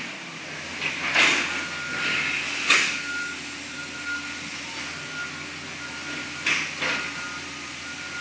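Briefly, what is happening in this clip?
Hydraulic excavator's diesel engine running steadily while its bucket and demolition clamp grab and drop trash, with several loud crashes and clatters of falling debris.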